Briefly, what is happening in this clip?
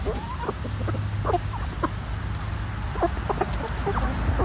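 A flock of pullets clucking while they forage, many short clucks scattered through.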